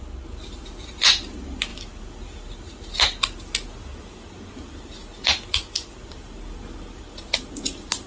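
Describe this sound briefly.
Carving knife cutting into a small wooden doll blank: about a dozen short, crisp snaps at irregular spacing as the blade slices off chips.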